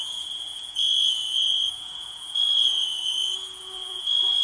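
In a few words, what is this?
cricket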